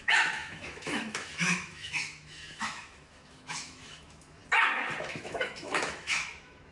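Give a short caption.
Small dog barking in a string of short, sharp barks at irregular intervals.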